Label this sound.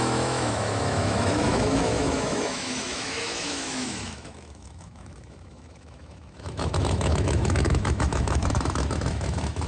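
race car engine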